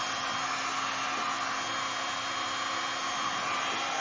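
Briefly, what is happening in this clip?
Electric heat gun running steadily, blowing hot air over a wet epoxy resin pour, with a faint steady motor hum under the rush of air.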